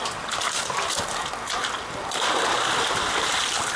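A chocolate Labrador jumps into a swimming pool with a loud splash about two seconds in, followed by water sloshing as it swims. A few light ticks come before the splash.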